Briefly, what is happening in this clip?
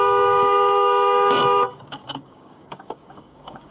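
Car horn sounding in long held blasts, a steady two-tone blare.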